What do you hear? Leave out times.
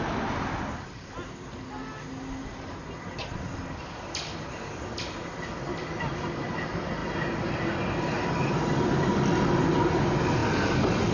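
Illuminated Blackpool tram running along the track close by.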